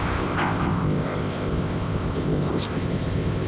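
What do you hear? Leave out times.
Road traffic below: motor vehicles running steadily with a constant low hum and tyre noise. Three short, sharp clicks are heard over it.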